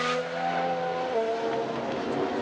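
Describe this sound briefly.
2017 Formula 1 cars' 1.6-litre turbocharged V6 hybrid engines at full throttle. The pitch climbs and steps down again with each quick upshift as they accelerate.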